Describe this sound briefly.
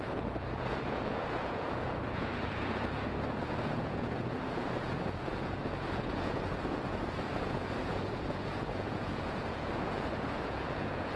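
Motorcycle engine running steadily under way, with wind noise rushing over the microphone.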